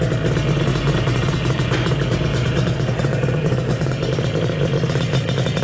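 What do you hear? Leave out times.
Yamaha RD350's air-cooled two-stroke parallel-twin engine running steadily at low speed as the bike is ridden slowly, with no sharp revving.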